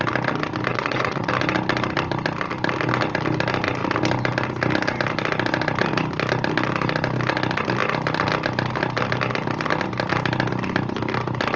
Paper Dome, Nantou County - Water pipes
sound of the Flow, Water pipes
Zoom H2n MS+XY